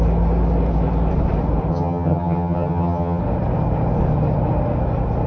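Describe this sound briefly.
Cabin noise of a Solaris Urbino 18 articulated city bus under way.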